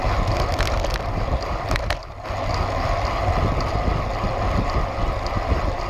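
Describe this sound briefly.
Wind rushing over the microphone together with road-bike tyres rolling on asphalt at racing speed in a pack of cyclists, steady and loud with a few momentary dips.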